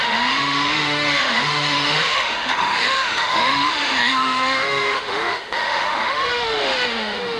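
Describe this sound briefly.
Dirt bike engine revving hard on a steep hillclimb, its pitch swinging up and down again and again as the throttle is worked and the rear wheel loses and finds grip.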